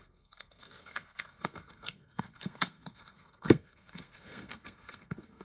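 A perfume sample's packaging being handled and opened by hand: rustling and crinkling with many small clicks and taps, the loudest a sharp knock about three and a half seconds in.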